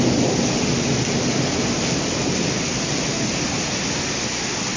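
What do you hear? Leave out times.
Thunderstorm: heavy rain pouring steadily on pavement.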